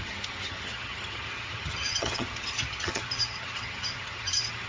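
Shop background with a steady low hum. From about two seconds in come scattered light clicks and clinks of small hard objects, the loudest near the end.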